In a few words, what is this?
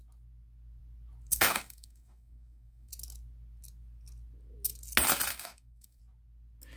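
coins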